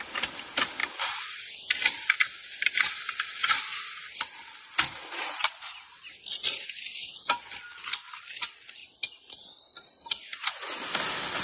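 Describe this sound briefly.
Bamboo being cut and handled with a machete: irregular sharp chops and knocks of blade and bamboo poles over steady rustling of leaves and brush.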